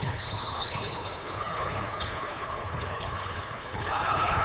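Basketball bouncing on a gym floor during play, with voices calling out across the hall. A louder shout comes about four seconds in.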